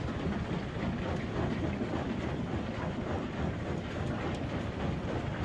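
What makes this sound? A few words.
shredder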